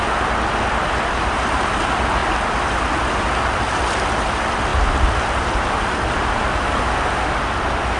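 Steady rush of a fast, shallow river flowing over gravel and rocks, with a brief low bump about halfway through.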